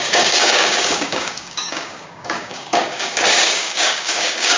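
Broken windshield glass crunching and crackling as it is broken and pulled away with tongs, with small shards clinking. The crunching comes in two long stretches with a short break about halfway.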